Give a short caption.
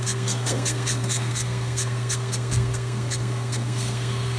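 Twin-tipped marker scratching faintly over paper in quick, short repeated strokes as an area of the picture is filled in, over a steady low hum.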